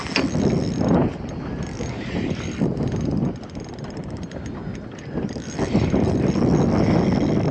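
Fishing reel being wound in against a hooked fish, its gears and clicker giving a rapid mechanical ticking that comes in runs, about a second in and again through the last few seconds.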